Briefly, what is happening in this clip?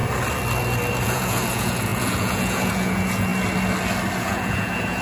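Model train diesel locomotives rolling steadily past on the layout track, a continuous rumble of wheels on rail with a low motor hum.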